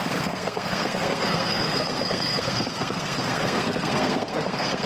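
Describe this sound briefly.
Miniature railway passenger cars running along the track, wheels and couplings rattling and clattering steadily over the rails.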